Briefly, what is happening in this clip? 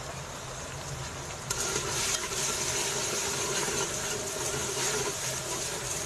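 A steel ladle stirring a watery, bubbling mix of fried onions, tomatoes and green chillies in ghee in a metal pot.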